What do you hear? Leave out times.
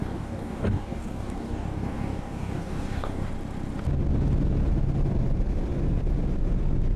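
Car driving, heard from inside the cabin.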